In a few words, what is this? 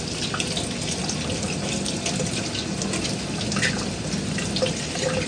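kitchen faucet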